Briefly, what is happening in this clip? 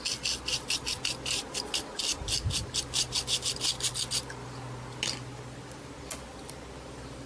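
Handling noises from a small plastic TV speaker and its wires being worked out of the set's mount.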